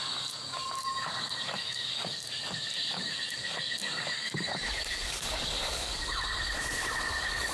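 Rainforest ambience: a steady high-pitched insect chorus in pulsing layers, with scattered sharp clicks and a short whistled note about a second in. A second pulsing buzz grows louder near the end, over a low rumble that starts midway.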